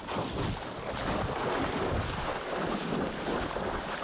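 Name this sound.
water splashing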